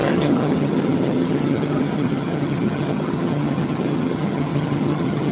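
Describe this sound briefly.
Steady, even cabin roar inside an airliner descending to land.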